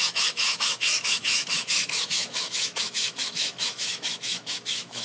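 Sandpaper rubbed rapidly back and forth by hand over a rusty metal filter drier on an air conditioner's refrigerant line, about five rasping strokes a second, getting lighter near the end. The rust is being sanded down to bare metal before the drier is painted.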